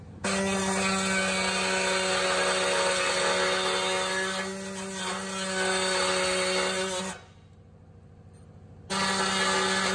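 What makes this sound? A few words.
die grinder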